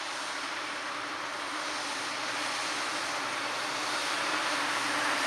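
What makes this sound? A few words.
tractor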